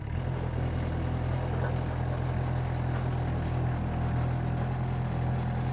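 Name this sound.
sawmill engine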